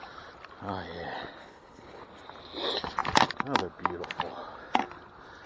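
A brown trout splashing in a landing net at the water's surface, with sharp splashes and knocks clustered about three to five seconds in. Over this are steady river flow and brief exclamations from a man's voice.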